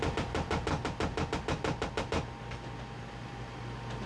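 A black measuring cup patting and spreading barbecue sauce over meatloaf mixture in a plastic mixing bowl. It makes a quick, even run of taps and knocks, about seven a second, that stops after about two and a half seconds, with a couple of single knocks near the end.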